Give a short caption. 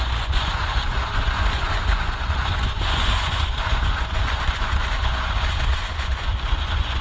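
Motorcycle riding at steady cruising speed: wind buffeting the microphone in a heavy low rumble over the engine and road noise.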